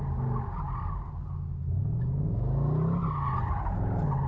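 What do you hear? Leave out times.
Chevrolet Camaro SS V8 revving up and falling back several times while the car slides through a drift, its rear tyres squealing and skidding on the asphalt.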